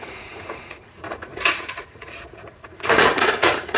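Plastic clicks and knocks as a SodaStream CO2 cylinder is handled and seated in the back of a SodaStream Jet, with a quick cluster of clattering near the end.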